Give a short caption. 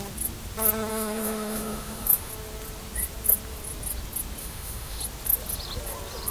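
Insect chirping.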